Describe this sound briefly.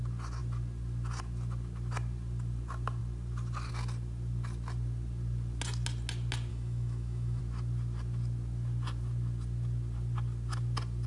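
A plastic spatula scraping and digging pressed eyeshadow out of its palette pans.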